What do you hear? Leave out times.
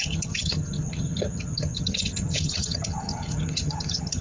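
Close-up eating sounds of balut: many small wet clicks and smacks of chewing and of fingers and eggshell being handled. A steady high trill, like crickets, and a low hum run underneath.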